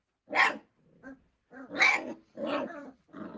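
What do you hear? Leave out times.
Month-old Doberman puppies growling softly in short grumbles.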